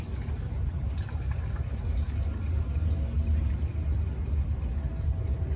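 Gasoline pouring from a plastic gas can into a small engine's fuel tank, over a steady low rumble.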